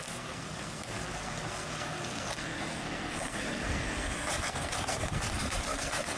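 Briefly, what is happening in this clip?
CO2-powered BB cannons on remote-control model warships firing in rapid clattering bursts, three main volleys, over a steady low hum.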